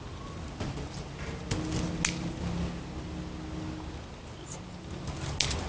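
Scissors snipping through the fleshy stems of an elephant's bush (Portulacaria afra): two sharp cuts, one about two seconds in and one near the end, with a few softer clicks between.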